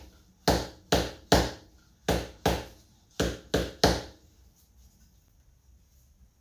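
Showa fork leg from a Buell XB12S Lightning worked as a slide hammer against a homemade PVC-pipe seal driver, driving a new oil seal into the upper fork tube. About nine sharp knocks come in quick succession and stop about four seconds in, once the seal is seated.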